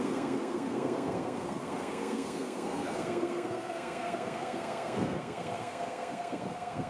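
Seibu 6000-series electric train running past with wheels clattering over rail joints, then slowing into a station. A steady whine comes in about halfway through, and the train grows quieter toward the end.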